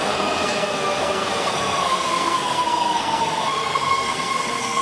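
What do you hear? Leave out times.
Washington Metro train braking into an underground station over rumbling wheels and rails.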